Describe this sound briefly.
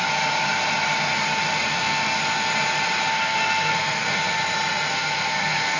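1200-watt electric heat gun running steadily, a constant rush of blown air with a steady whine from its fan, as it heats the bonded safety lens of a CRT to loosen the bond.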